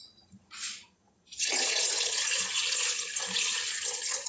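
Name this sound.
pouring water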